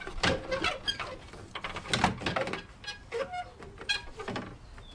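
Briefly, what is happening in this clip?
Plastic trunk skirt trim of a Honda Goldwing GL1500 being pried and pulled loose by hand: irregular clicks, knocks and squeaks as its locking tabs come apart.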